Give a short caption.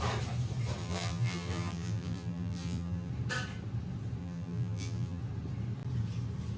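Steady low rumble of restaurant room noise.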